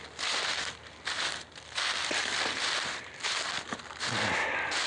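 Footsteps crunching through a thick layer of dry fallen leaves, about one step a second.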